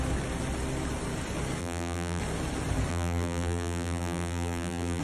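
Steady rushing noise of storm wind and rain.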